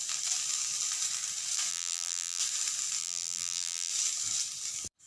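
Chopped onions and chilli powders sizzling as they sauté in hot oil in a pan, stirred to mix in the spices. The steady, high sizzle cuts off suddenly near the end.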